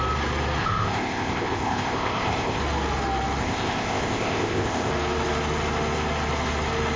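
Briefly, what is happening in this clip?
Heavy diesel earthmoving machinery running steadily, with a whine that rises and falls in pitch.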